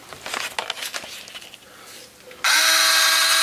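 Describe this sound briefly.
Soft clicks and taps of handling.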